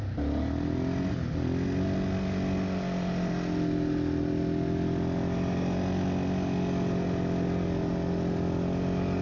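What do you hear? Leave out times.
Can-Am Outlander 400 XT ATV's single-cylinder engine running under changing throttle, its pitch rising and falling.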